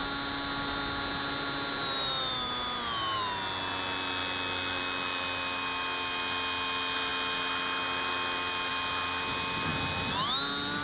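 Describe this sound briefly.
Electric motor and propeller of a Bix3 foam model plane, recorded from the plane itself, whining steadily.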